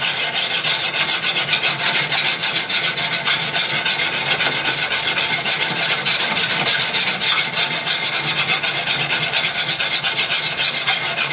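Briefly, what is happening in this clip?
Hand file draw-filing a 5160 leaf-spring steel sword blade.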